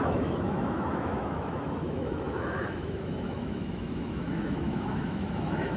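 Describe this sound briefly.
Display jets flying past.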